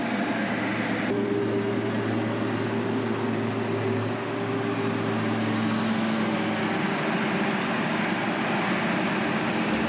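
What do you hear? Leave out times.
Wheeled skid steer loader's engine running steadily under load as the machine pushes and lifts snow into a pile, a constant drone with no break.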